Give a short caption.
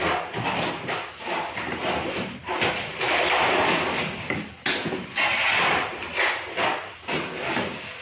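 Irregular knocks, scrapes and clatter of kitchen containers and utensils being handled while food is prepared by hand.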